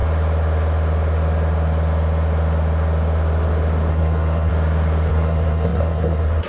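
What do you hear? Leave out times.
Engine of a Wood-Mizer portable bandsaw sawmill running at a steady pitch.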